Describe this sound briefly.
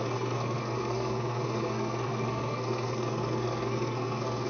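Home-movie film projector running: a steady mechanical clatter and whir from the motor and film transport.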